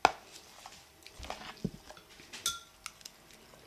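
Handling knocks and clinks on a plastic food container while eating: a sharp click just after the start, a few dull thumps in the middle, and a short ringing clink near the end.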